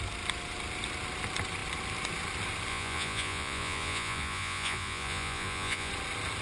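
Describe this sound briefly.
Go-kart engine running at speed, its pitch rising and falling as the revs change, under a steady rushing hiss from the wet track. Scattered sharp clicks sound throughout.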